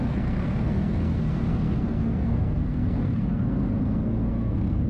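CFmoto X8 ATV's V-twin engine running steadily under load as the quad drives through a shallow river, with water spraying and hissing off the wheels as it comes out onto the bank.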